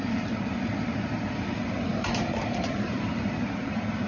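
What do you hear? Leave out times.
Chicken pieces and chicken livers cooking in a frying pan, a steady sizzle.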